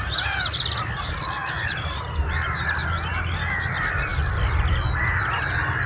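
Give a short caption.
A large flock of wild geese calling, with many overlapping honks in a continuous chorus.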